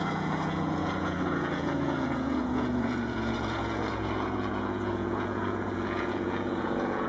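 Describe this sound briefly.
Messerschmitt Bf 109 fighter's V12 piston engine and propeller running as it flies overhead.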